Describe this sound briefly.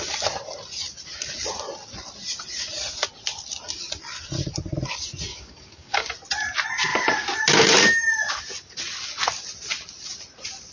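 Wooden turning stick knocking and scraping against a metal pot as stiff fufu dough is stirred, many irregular knocks.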